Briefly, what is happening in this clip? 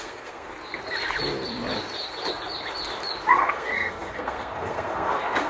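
A mixed flock of ducks, geese and turkeys feeding together from a box of overripe bananas, with scattered short, high calls.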